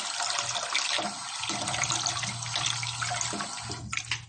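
Bathroom tap running, water splashing over a plastic scale model aircraft as it is rinsed after paint stripping; the water stops near the end.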